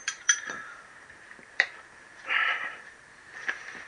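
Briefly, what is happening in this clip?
Tyre levers clicking and knocking against a motorcycle's spoked wheel rim as they are pushed in between the tyre bead and the rim.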